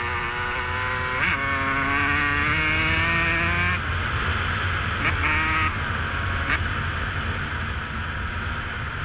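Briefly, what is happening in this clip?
Dirt bike engine being ridden hard off-road, its pitch rising and falling again and again with the throttle, over a steady low rumble.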